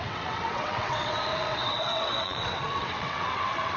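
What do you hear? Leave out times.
The sound of a busy volleyball hall: many voices calling and shouting across the courts, with balls being struck and shoes giving short high squeaks on the court floor, all echoing in the large hall.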